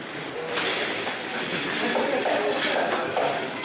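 Room noise of a large open workshop space: a steady hiss with a few short knocks and faint snatches of voices.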